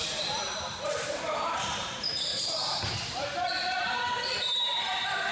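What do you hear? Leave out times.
Basketball game in a large hall: a basketball bouncing on the hardwood court.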